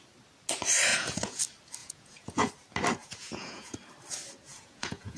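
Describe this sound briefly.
A pen scratching on paper in short strokes.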